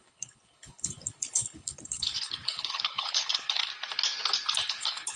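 Typing on a computer keyboard, faint: a few scattered key clicks, then a quick, steady run of keystrokes from about two seconds in until just before the end.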